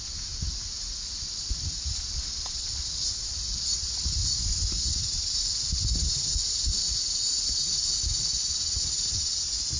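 Steady, high-pitched insect chorus in tropical forest, a continuous shrill hiss, with soft irregular low thumps from footsteps and camera handling.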